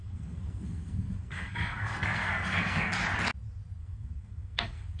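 A couple of seconds of audience applause that cuts off abruptly, then two sharp clicks of snooker balls being struck near the end.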